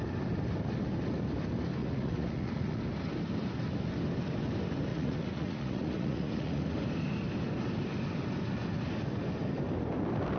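Steady wind rush on the microphone from riding a moving motorcycle, mixed with the bike's engine running. There is one sharp click just before the end.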